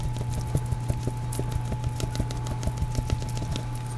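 Paprika being sprinkled over a pan of pork, cabbage and tomatoes: light, irregular ticks and patter, over a steady low hum.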